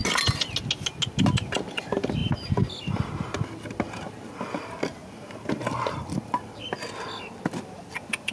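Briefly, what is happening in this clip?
Loose rocks knocking and scraping as a wooden stick and a shovel prod among the stones, with boots shifting on rubble. Irregular sharp knocks, some in quick rattling runs.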